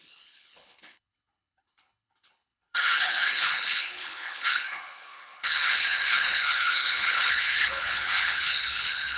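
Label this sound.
circular saw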